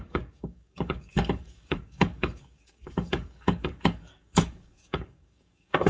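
Wooden rolling pin working dough on a wooden board: a quick, uneven run of knocks and thuds, about three a second, as the pin is pushed back and forth and lands on the board.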